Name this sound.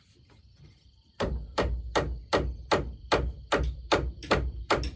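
tool strikes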